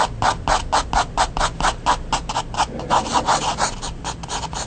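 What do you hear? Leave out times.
Soft 9B Prismacolor Turquoise graphite pencil scratching across sketchbook paper. It starts as steady continuous shading.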